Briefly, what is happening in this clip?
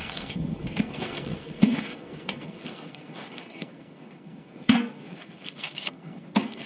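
Scrap metal and mud being pulled off a magnet-fishing magnet by gloved hands and dropped into a rusty metal bucket: irregular scraping with about six sharper knocks spread through.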